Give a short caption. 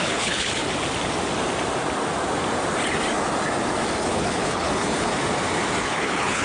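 Ocean surf.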